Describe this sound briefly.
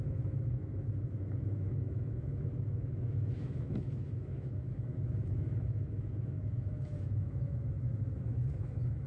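Car driving on rough, wet gravel and patched asphalt, heard from the car. A steady low road-and-engine rumble runs throughout, with scattered knocks and rattles from bumps.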